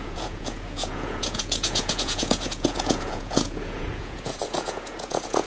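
Felt-tip permanent marker scribbling on the white panels of a Nike Air Max 90 trainer: faint, quick scratchy strokes, thickest in a rapid run about one and a half seconds in.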